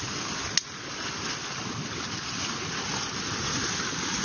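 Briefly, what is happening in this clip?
Spring water welling up and churning in a small pool, a steady rushing splash.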